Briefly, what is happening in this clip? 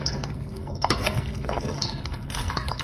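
Crispy chopped pork sisig being tossed with a wooden spatula and a plastic spoon in a stainless steel mixing bowl: irregular crunching and scraping with light clicks of the utensils against the metal.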